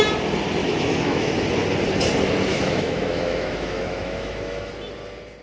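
Steady outdoor background noise with a faint passing motor, opening with a brief pitched tone and fading out to silence near the end.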